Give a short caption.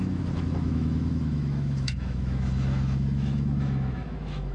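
Toyota 1UZ-FE V8 of an off-road buggy revving up and easing off several times, its pitch rising and falling, heard from the open cockpit.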